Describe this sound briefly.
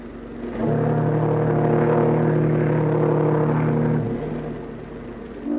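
Ocean liner's steam whistle sounding three long blasts. The first two are deep and alike.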